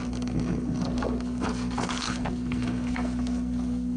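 Scattered rustles and light knocks of handling noise, with one sharper knock a little after two seconds, over a steady electrical hum.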